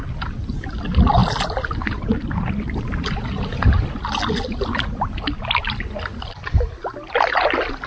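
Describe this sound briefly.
Water lapping and splashing against a canoe, with irregular small splashes and drips.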